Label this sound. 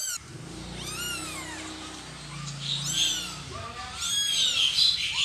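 kitten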